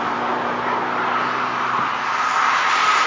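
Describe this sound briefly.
Several cars passing one after another at track speed through a bend, each engine growing louder and fading away, with engine notes changing pitch through gear changes.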